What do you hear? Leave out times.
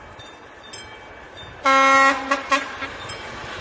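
Two ZSSK class 460 electric multiple units passing one after the other.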